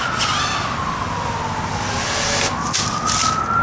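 FPV racing quadcopter's motors whining, the pitch sliding slowly down for about two and a half seconds and then climbing back up near the end, with a sharp click about three seconds in.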